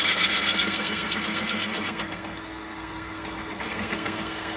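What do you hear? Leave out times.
Metal-turning lathe running with a steady hum while it turns a bronze brake-cylinder casting.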